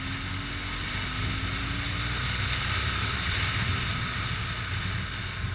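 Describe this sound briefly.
Motorcycle engine running while riding, its revs rising and falling repeatedly, over a steady rushing noise of wind on the mounted camera.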